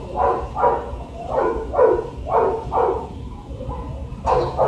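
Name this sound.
dog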